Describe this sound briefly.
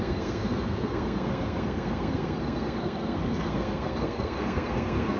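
Steady low rumble of an idling vehicle heard from inside a car cabin, with a faint steady high whine over it.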